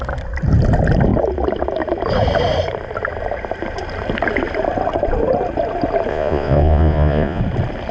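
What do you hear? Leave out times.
Underwater sound of a diver breathing through a regulator.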